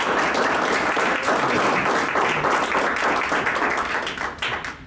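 Audience applauding: dense clapping that thins to a few last claps and dies away near the end.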